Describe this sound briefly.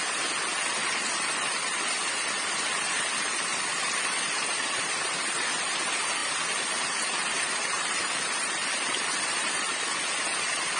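Small waterfall splashing steadily onto rock and into a shallow pool: a constant, even rush of falling and churning water.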